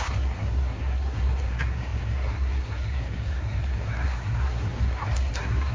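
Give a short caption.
Shallow spring water trickling over gravel, under a steady low rumble of wind on the microphone, with a few scattered crunches of footsteps on the gravel.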